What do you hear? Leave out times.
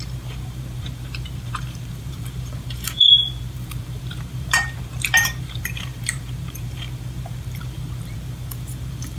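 A metal fork and spoon clinking and scraping against a bowl while eating, with sharp irregular clinks, a few of which ring briefly, and quiet chewing between them. A steady low hum runs underneath.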